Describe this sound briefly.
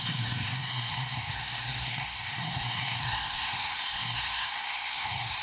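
Electric hair clippers buzzing steadily as they cut a man's hair.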